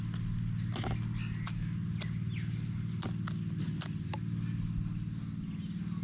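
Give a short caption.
Australian magpie's beak pecking into a plastic tray of mealworms: about ten sharp taps at irregular intervals, over a steady low hum.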